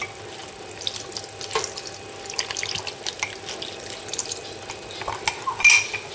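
Seasoned rice vinegar (vinegar, sugar and salt) being poured from a cup onto cooked sushi rice in a glass dish: a faint trickle and patter of liquid. About five and a half seconds in come louder, sharp handling noises, twice.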